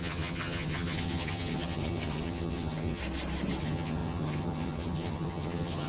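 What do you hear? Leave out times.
Wet scouring sponge scrubbing rusted steel carpenter's pincers, quick back-and-forth rubbing strokes repeated over and over.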